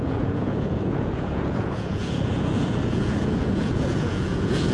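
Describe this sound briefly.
Dirt bike engine running steadily at low speed, close to the rider's helmet camera.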